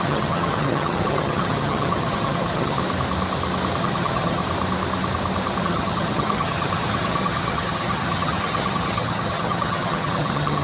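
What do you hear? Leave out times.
A 2 hp high-pressure car-wash pump running steadily under test, with the hiss of its water jet spraying from the lance.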